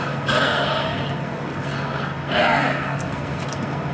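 A man breathing out heavily twice, soft breathy sighs about half a second and two and a half seconds in, over a faint steady low hum.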